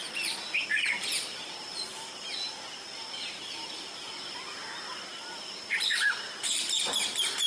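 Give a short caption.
Red-vented bulbuls calling.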